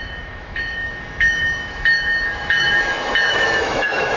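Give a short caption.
South Shore Line electric multiple-unit commuter train approaching on a curve. A quiet, high, steady squeal, likely from the wheels on the curve, comes first.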